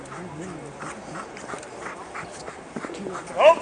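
Footsteps crunching over snow under a low murmur of voices. Near the end comes one short, loud, high cry that rises and falls.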